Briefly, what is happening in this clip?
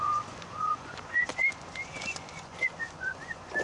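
A person whistling a short tune of quick notes that step up and down.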